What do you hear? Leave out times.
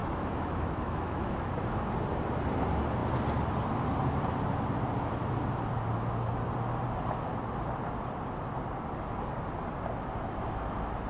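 Steady road traffic noise.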